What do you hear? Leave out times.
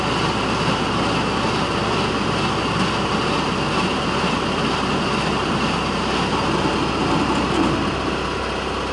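Railroad motorcar (speeder) running along the track, its engine mixed with rolling wheel-on-rail noise.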